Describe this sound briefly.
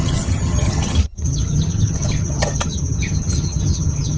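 Outdoor ambience in several short clips spliced together.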